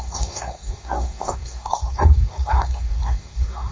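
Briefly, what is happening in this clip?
Close-miked mouth chewing a soft cream-filled donut, with irregular small wet clicks and smacks and a few louder ones.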